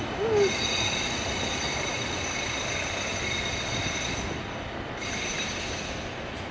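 West Midlands Metro tram running away along street track, a steady running noise with a faint, steady high-pitched squeal from its wheels.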